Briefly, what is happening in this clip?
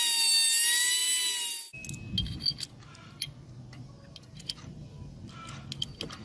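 A handheld rotary tool with a thin cut-off disc grinding into a steel airgun receiver tube.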